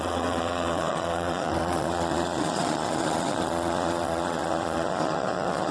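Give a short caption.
Thomas T-173S skid steer loader's engine running steadily while the loader bucket is worked and the machine drives and turns on grass.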